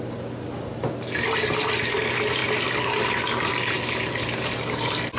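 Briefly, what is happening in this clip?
Beef broth pouring from a roasting pan through a mesh strainer into a stainless steel stockpot.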